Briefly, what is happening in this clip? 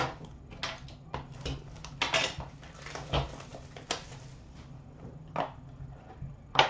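Hands unpacking a hockey card box: irregular short knocks, clicks and scrapes of cardboard and packaging being handled, a lid lifted and an inner tray slid out.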